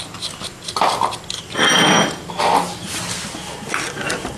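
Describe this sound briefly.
Irregular metallic clicks and clinks of hand tools and bolts as the engine side-cover bolts are fitted back in.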